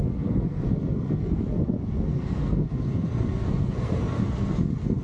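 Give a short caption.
A vehicle in motion, with a steady low rumble.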